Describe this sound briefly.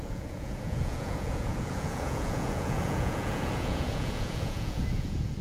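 Sea surf breaking and washing up a sandy beach, with wind buffeting the microphone.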